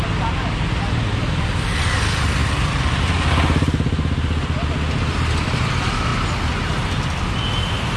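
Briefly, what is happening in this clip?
Street traffic: engines of passing cars, buses and motorbikes running in a steady rumble.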